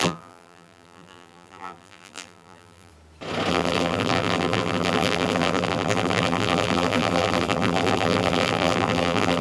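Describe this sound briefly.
Knocks and clicks of a steel machine vise being shifted and set on a pillar drill's cast table.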